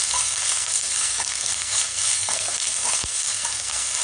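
Ginger, garlic, green chilli and coriander paste sizzling in hot oil in a kadai, stirred with a wooden spatula that scrapes and taps against the pan. A sharper knock of the spatula on the pan comes about three seconds in.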